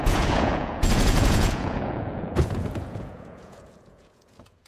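Gunfire: a volley of rapid shots, a second quick burst about a second in, and one more sharp crack midway, then the sound dies away over a few seconds.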